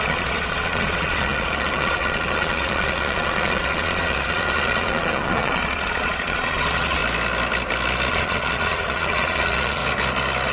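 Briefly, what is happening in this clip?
Farm tractor diesel engines running hard under load while a tractor towing a combine harvester on a low-bed trailer spins its rear wheels in soft sand, stuck.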